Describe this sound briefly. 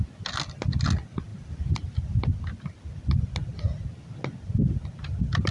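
Small fire of dry branches and twigs crackling, with scattered sharp snaps and pops, over a low, uneven rumble.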